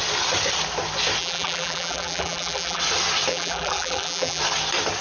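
A spoon stirring and scraping thick, cooking beetroot halwa around a non-stick pan, over a low sizzle, as the mixture thickens. There is one sharp tap near the end.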